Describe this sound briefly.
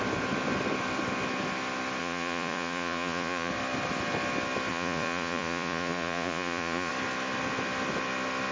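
Motorboat engine running steadily at towing speed, a constant droning hum over rushing water and wind buffeting the microphone.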